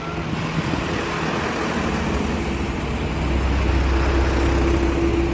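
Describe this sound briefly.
Airbus A330neo's Rolls-Royce Trent 7000 turbofans running as the airliner taxis on the runway: a steady jet whine over a low rumble, growing gradually louder.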